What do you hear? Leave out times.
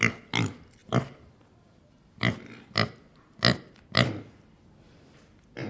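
Pigs grunting: a long run of short, sharp grunts at an uneven pace.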